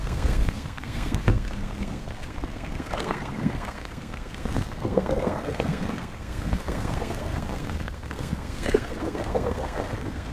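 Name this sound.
kayak paddle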